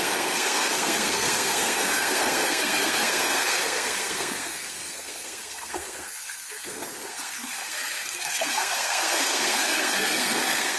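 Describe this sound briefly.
Small waves washing onto a sandy shore.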